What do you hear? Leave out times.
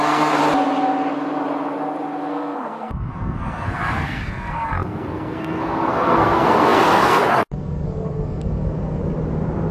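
Turbocharged straight-six engines of BMW M2 coupés revving hard under acceleration, heard in several short shots that cut abruptly from one to the next.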